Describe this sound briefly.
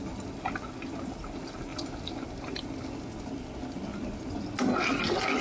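Eggs frying in hot oil in a nonstick pan, a steady sizzle with a few light clicks.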